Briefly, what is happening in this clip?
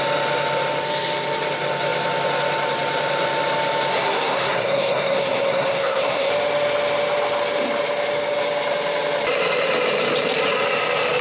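A band saw running and cutting a curve through a thick wooden slab: a steady rasping hiss of the blade in the wood over a steady whine, the tone shifting abruptly a few times.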